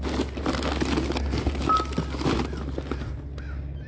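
Newspaper wrapping crinkling and rustling as glassware is handled and unwrapped. About two seconds in there is one sharp knock with a brief ring.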